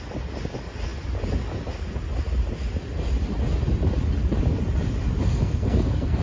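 Covered hopper cars of a freight grain train rolling past close by: a steady low rumble with the clickety-clack of wheels over rail joints, louder in the second half.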